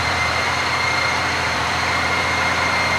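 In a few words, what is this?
motorcycle engine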